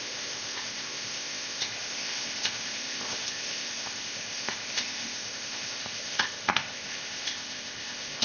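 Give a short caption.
Pork mince with onion and garlic frying in a nonstick pan, a steady sizzle throughout.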